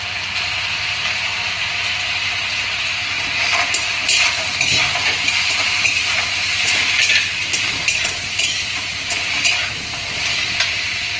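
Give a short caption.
Cut flat beans sizzling in hot oil in a kadhai just after turmeric and chilli powder go in, a steady hiss.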